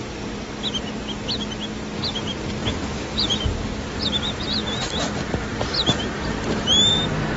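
Newly hatched quail chicks peeping faintly: short high chirps in small runs about every second, with one longer, louder peep near the end.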